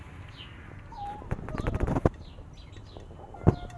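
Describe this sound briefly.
Cats eating dry kibble from a paper plate.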